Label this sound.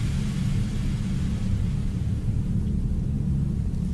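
ambient rumble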